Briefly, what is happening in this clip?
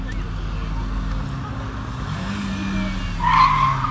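Toyota AE86 Corolla drifting.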